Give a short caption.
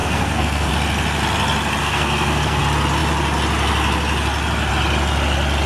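Diesel engine of a loaded heavy cargo truck running steadily as the truck passes slowly close by.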